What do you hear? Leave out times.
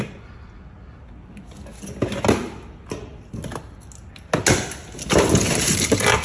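Knocks, clicks and rustling of things being handled and shifted around a vehicle seat.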